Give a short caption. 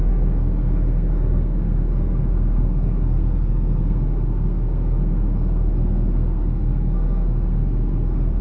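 Steady low hum of a car's engine idling, heard from inside the cabin.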